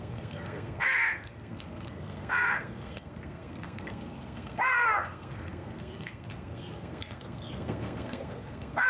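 House crows cawing: four loud, harsh caws, each falling in pitch, spaced a second and a half to four seconds apart, with faint tapping of beaks pecking food on concrete in between.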